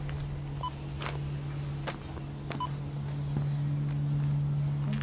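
A steady low hum of two close tones, louder in the second half, with a few short high beeps and faint clicks over it.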